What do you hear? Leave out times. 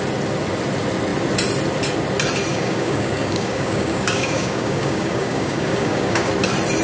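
Stir-fried peppers and mushrooms sizzling in a stainless steel wok while a metal spatula scrapes the pan and clicks against it now and then, scooping the last pieces out.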